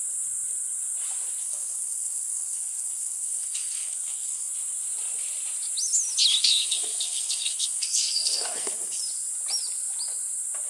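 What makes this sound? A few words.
birds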